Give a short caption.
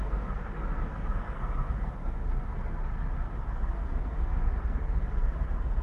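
Vehicle engine running steadily, heard from inside the cabin.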